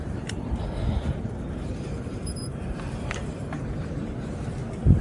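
Low rumbling ride noise from cycling, with a few light clicks and a couple of heavier low thumps near the end.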